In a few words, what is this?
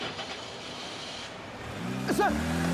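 car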